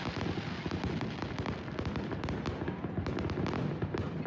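Fireworks going off in a rapid, irregular run of sharp bangs and pops, several a second, over a steady crackle.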